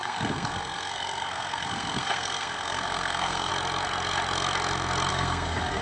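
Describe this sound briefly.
Kubota M6040SU tractor's four-cylinder diesel engine running steadily under load, pulling a disc harrow through dry stubble.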